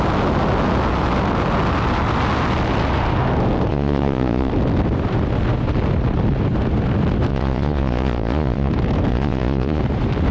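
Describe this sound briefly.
Skydiving freefall wind rushing and buffeting over a camera microphone, loud and unbroken.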